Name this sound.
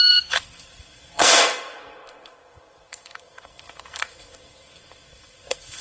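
gunshot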